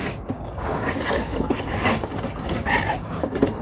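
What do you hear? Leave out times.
Two puppies play-fighting in a plastic crate: irregular scuffling with short, scattered animal noises.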